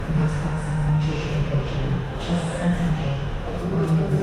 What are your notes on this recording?
Wrocław, Breslau, strolling around in Wrocław Główny main station, (Sony PCM D50, DPA4060)